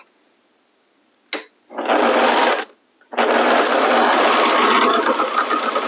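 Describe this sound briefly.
Domestic sewing machine stitching patchwork pieces together: a few light clicks.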